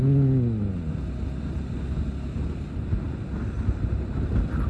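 Motorcycle under way: a steady low rumble from the engine and road, with wind buffeting the microphone.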